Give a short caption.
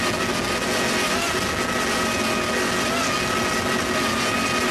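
Cigarette powerboat's engines running steadily at high speed, heard from on board over a constant rush of wind and spray.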